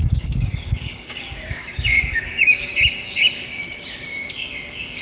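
Birds chirping and calling: a run of quick up-and-down chirps, loudest around the middle, over a low rumbling noise that is strongest in the first second.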